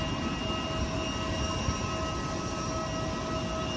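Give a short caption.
Jet aircraft turbine whining steadily on the apron: several held high tones over a loud rushing noise.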